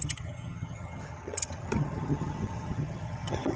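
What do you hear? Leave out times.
Scattered metal clicks and taps of a socket wrench being fitted and worked on the timing-belt tensioner bolt of a Mitsubishi 4D56 diesel engine, with the belt being re-tightened.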